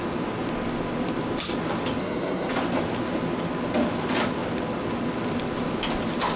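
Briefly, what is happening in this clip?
Kitchen handling sounds: scattered knocks and clinks of a drinking glass and other items being picked up and set down on a counter, over a steady hiss.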